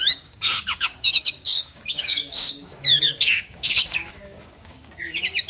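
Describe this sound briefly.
Asian pied starling singing loudly in rapid, varied phrases of harsh chattering notes and whistles.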